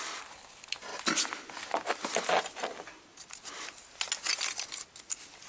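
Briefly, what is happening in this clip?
Rusty metal bracket pieces from an antique clothes iron clinking and scraping as they are worked apart by hand with pliers, in irregular bursts.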